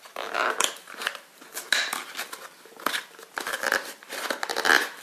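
Sticker seals on a small cardboard box being torn through and the cardboard flaps worked open: irregular tearing, scraping and crinkling of paper and card, with a few sharper clicks.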